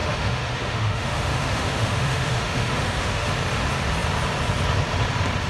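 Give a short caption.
Mitsubishi Fuso Fighter A/C blower motor running out of its housing, its squirrel-cage fan spinning with a steady whir and a heavy low hum of vibration.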